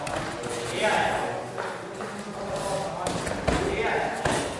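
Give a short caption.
Kickboxing sparring bout.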